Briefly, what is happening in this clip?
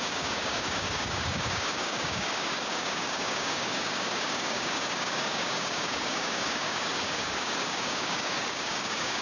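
Water pouring over a low stone weir into a river: a steady, even rushing.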